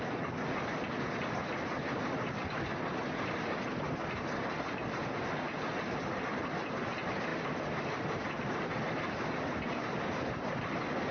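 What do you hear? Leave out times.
LNER A3 Pacific 60103 Flying Scotsman running at speed, heard from its footplate as a steady rush of running noise.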